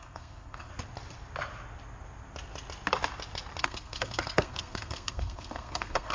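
Paintball markers firing during a game: an irregular series of sharp pops, scattered at first and coming thick and fast in the second half.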